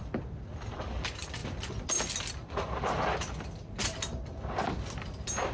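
Metal climbing gear clinking and jangling, such as carabiners and cams on a rack, in scattered sharp clicks with a light ring. The sharpest clink comes about two seconds in, with softer rustling in between.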